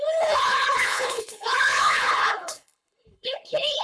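A child shouting excitedly without clear words: two long, wavering cries, a brief silence near the end, then another cry starting.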